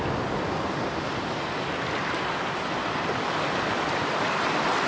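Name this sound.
waves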